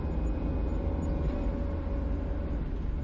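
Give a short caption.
Car driving at road speed: steady low rumble of tyres and engine. The engine's hum drifts gently up and down in pitch.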